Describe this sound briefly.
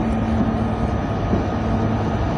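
OUIGO double-deck TGV close by: a steady low electrical hum from its traction and auxiliary equipment that grows slowly louder, with faint high whining tones now and then.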